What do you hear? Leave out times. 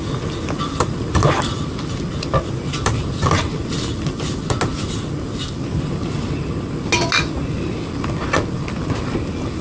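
A wire mesh strainer stirring and scooping blanched king oyster mushroom pieces out of a wok of boiling water: scattered clinks and taps of metal against the pan over the steady sound of the boiling water.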